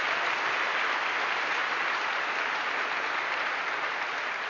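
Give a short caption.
Audience applauding in a long, even round that slowly dies away.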